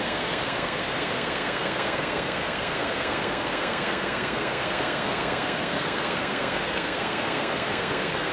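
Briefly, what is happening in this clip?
Steady rushing roar of Dudhsagar Falls, a large monsoon-fed waterfall, heard from a distance as an even wash of water noise.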